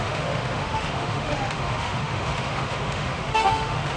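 Outdoor city ambience: a steady low rumble of traffic with faint voices in the background, and a short horn toot near the end.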